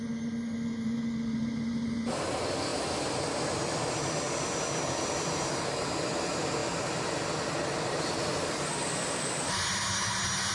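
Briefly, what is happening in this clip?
A-10C Thunderbolt II's General Electric TF34 turbofan engines running on the ground: a loud, steady rush of jet noise with high whining tones, its balance changing abruptly several times.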